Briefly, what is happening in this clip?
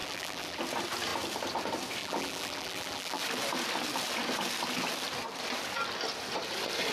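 Meat frying in hot oil in a wok over a high gas flame, a steady loud sizzle.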